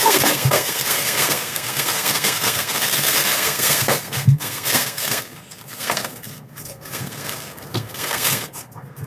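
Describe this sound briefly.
A plastic bag rustling as things are handled.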